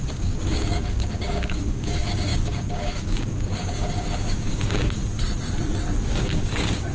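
A pen writing on paper: faint, irregular scratching strokes as a word is written out by hand.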